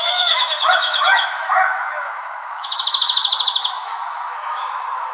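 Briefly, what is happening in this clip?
Park ambience: songbirds chirping and singing in short phrases and trills throughout, over a steady background hiss.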